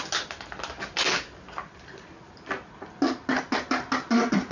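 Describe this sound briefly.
Plastic bags being handled, crinkling and rustling in a string of irregular short crackles.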